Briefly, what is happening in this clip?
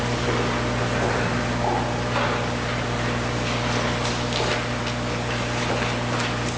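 A steady low hum with an even hiss of noise, holding level throughout, with a few faint soft ticks.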